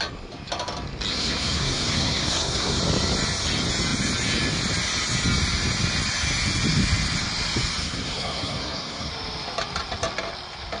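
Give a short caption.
Angle grinder cutting through steel exhaust pipe in two long runs, each ending as the disc winds down with a falling whine; between them, scattered knocks and clinks of the pipes being handled.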